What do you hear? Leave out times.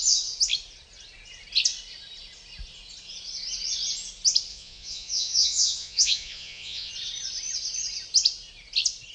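Songbirds singing: rapid trills of repeated high notes, broken by short sharp chips, with several birds overlapping.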